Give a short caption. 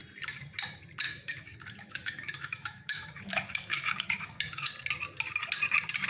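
A spoon stirring salt into water in a glass tumbler, clinking and scraping against the glass in quick irregular strokes.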